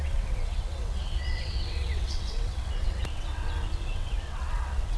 Berlin, Buch, Mittelbruch / Torfstich - wetland, nature reserve
08:00 Berlin, Buch, Mittelbruch / Torfstich 1